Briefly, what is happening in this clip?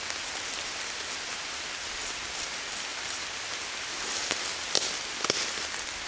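Steady rain falling in woodland, an even hiss.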